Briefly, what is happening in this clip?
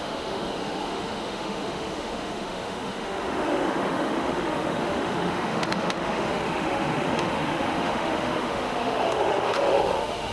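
Belanger Freestyler soft-cloth brushes and water spray working over a car's body, heard from inside the car.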